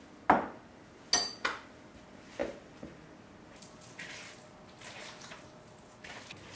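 A metal spoon clinks sharply against the mixing bowl about five times, loudest about half a second in, one clink ringing briefly. Then comes softer scraping as the spoon stirs the soft butter, egg and sour cream dough mixture.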